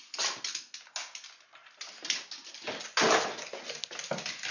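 Irregular clicking and tapping of footsteps on a wooden floor and stairs, with rustling between the steps, growing louder and denser about three seconds in.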